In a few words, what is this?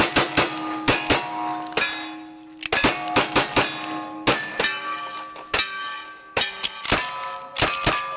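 gunfire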